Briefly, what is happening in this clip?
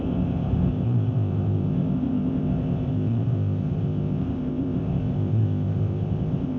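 Cessna 310's twin piston engines and propellers droning steadily in cruise descent, heard inside the cabin.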